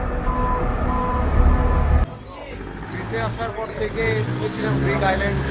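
A strong low rumble with a faint intermittent steady tone over it. About one and a half seconds in it cuts off suddenly and gives way to voices of people talking.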